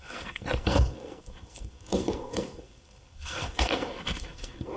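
Fingers handling a smartwatch's plastic screen module against its case: small clicks and rubbing in three short bouts.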